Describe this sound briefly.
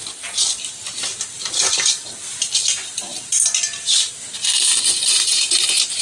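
Hot oil sizzling steadily in a wok as kembang goyang rose cookies fry.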